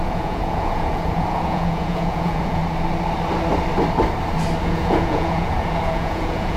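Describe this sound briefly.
Electric multiple-unit train heard from inside the carriage, running with a steady rumble of wheels on rail.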